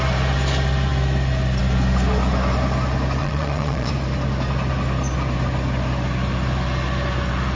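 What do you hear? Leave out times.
Diesel engine of heavy earthmoving machinery running steadily.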